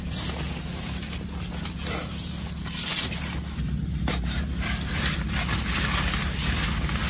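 Nylon fabric rustling and crinkling as a sleeping pad is pulled from its stuff sack and spread on a tent floor, over a steady low wind rumble.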